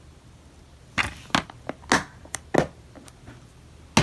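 Plastic DVD case being handled and closed: a run of about seven sharp clicks and knocks, the loudest about two seconds in, after a second of near quiet.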